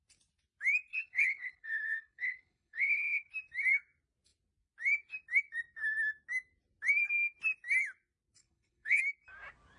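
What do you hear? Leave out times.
Cockatiel whistling a short tune.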